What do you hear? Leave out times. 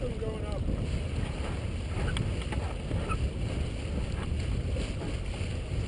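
Wind buffeting the camera microphone over water rushing past the hull of a C&C 34/36 sailing yacht under way: a steady rumbling noise.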